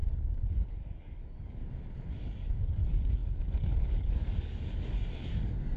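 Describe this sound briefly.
Strong wind buffeting the microphone in uneven gusts, a heavy low rumble with a fainter hiss above it.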